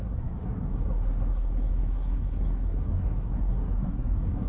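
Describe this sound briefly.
Inside the cab of a moving DAF truck: steady low drone of the diesel engine and road noise.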